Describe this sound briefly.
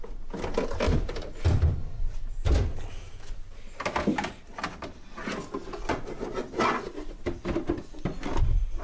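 A 12 V battery being handled and lifted out of a compartment in an aluminium boat hull: irregular knocks, clunks and scraping.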